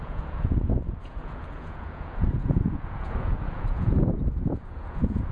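A man retching and heaving, several low guttural heaves at uneven intervals, over a steady low rumble.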